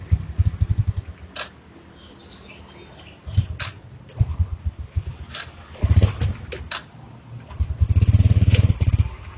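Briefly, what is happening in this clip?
Yamaha Jupiter Z's 110 cc four-stroke single being started again and again after a clutch-plate replacement. It catches in short bursts of running, four or so, and dies between attempts while still cold.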